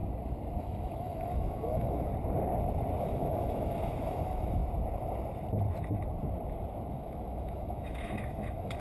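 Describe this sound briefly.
Steady, muffled rush of wind and water around a small sailboat under way.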